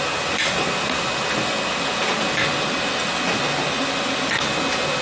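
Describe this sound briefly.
3D printer at work.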